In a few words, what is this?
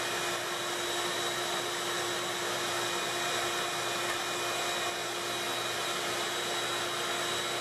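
miter saw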